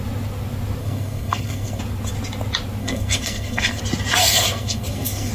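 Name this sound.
needle and thread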